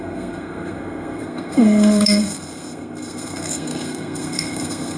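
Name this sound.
whisk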